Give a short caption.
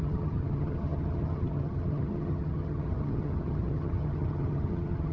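Steady road and engine noise heard inside a car cruising on a highway: an even low rumble with a faint hum above it.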